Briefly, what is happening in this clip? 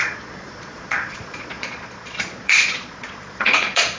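Bottle cap being pushed and flicked along the floor by an African grey parrot's beak.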